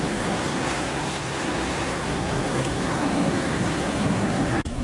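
Steady rain falling into a puddle on pavement, an even wash of splashing drops. Near the end it drops suddenly to a softer rain.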